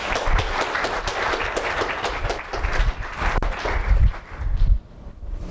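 Audience applauding, many hands clapping together; the applause dies away about four and a half seconds in.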